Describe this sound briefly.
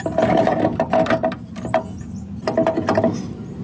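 Metal tools clinking and knocking on tractor parts in several short clusters, the metal ringing briefly, over a steady low hum.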